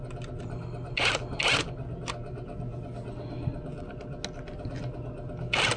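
Impact wrench set to low torque, fired in short bursts of about a fifth of a second, tightening nuts onto the radiator's fan-mounting studs: two bursts close together about a second in, and one more near the end.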